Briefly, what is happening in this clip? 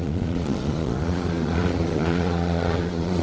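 Motocross dirt bike engines running hard and revving up and down as riders race round the dirt track.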